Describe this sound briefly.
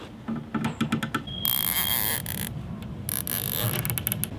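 Plastic zip ties zipping through their ratchets as they are pulled tight around a bundle of steel spear tines.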